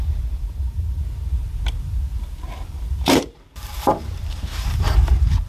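Pneumatic framing nailer firing nails into cedar framing boards: one sharp shot right at the start and another a little over three seconds in. Lighter knocks of wood follow, over a steady low rumble of wind on the microphone.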